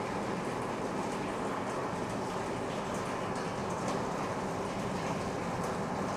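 Pumped water running steadily through an artificial-rain installation, where electric pumps in a bin drive water through pipes onto a roof of wood and metal sheets. It is an even rush with scattered faint ticks.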